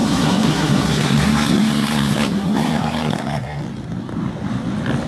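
Several racing quads (ATVs) on a motocross track, their engines revving up and down together as the pack rides through.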